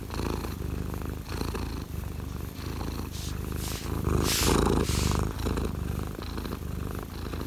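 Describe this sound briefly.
Tabby cat purring contentedly right against the microphone, a steady low rumble.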